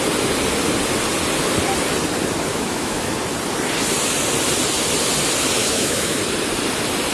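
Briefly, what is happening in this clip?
Flash flood surging down a dry desert streambed.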